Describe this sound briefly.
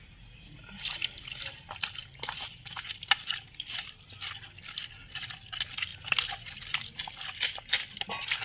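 Hands rubbing and squeezing raw duck pieces in a steel bowl of water to wash the meat.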